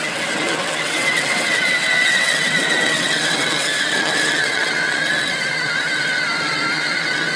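Electric motor and gearbox of a Fisher-Price ride-on toy car whining as it drives across grass, a wavering whine that slides a little lower in pitch from about halfway through.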